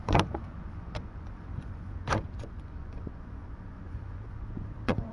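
A hen pecking at grapes in a clear plastic tub, her beak knocking on the plastic: three sharp taps, the loudest about a third of a second in, one more about two seconds in and one near the end, with a few fainter ticks over a steady low rumble.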